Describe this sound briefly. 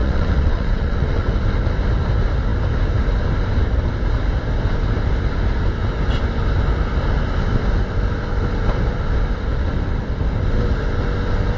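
KTM 390 single-cylinder motorcycle engine running at a steady cruise on the road.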